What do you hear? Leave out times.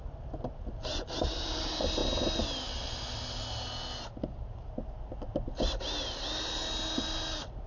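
Cordless drill/driver backing out the screws that hold an interior trim panel. It runs in three bursts.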